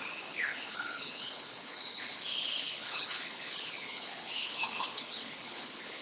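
A saucepan of rice, peas and water bubbling at a boil, heard faintly as many short, scattered pops and blips, some rising slightly in pitch.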